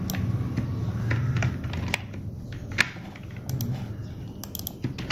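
Scattered clicks of a computer mouse and keyboard while text is being selected and copied: about a dozen separate sharp clicks, the loudest about three seconds in and a quick cluster near the end.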